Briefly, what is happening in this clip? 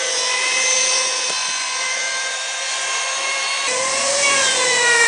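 An electric power tool spins up and runs with a steady whine against wood. Its pitch sags and recovers as it takes and sheds load, over a rasping cutting noise.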